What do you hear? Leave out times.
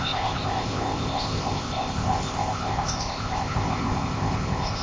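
An emergency siren in a fast yelp.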